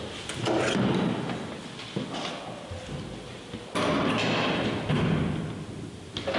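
A few heavy thuds, each trailing off in an echo, the loudest about three and a half seconds in.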